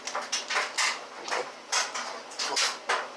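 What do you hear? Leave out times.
Plastic soda bottle being handled: irregular crinkling clicks and crackles of the plastic.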